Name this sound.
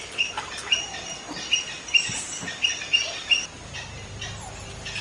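animal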